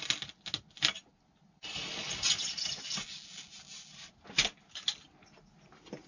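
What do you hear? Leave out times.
Snap-off craft knife scoring and slicing through a foam glider wing in small shallow strokes.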